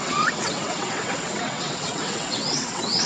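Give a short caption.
Insects droning steadily at a high pitch, with short rising bird chirps over the top.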